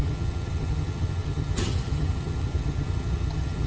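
Steady low electrical hum, like mains hum in the audio feed, with a single sharp click a little before the middle.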